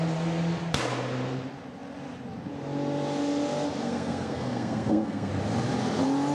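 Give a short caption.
Rally cars passing one after another on a gravel stage, their engines revving hard, with the pitch rising and falling as they shift and back off.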